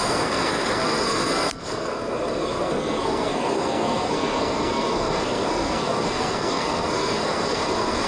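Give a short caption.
Steady rushing of water pouring from a dam spillway outlet, an even noise without any rhythm.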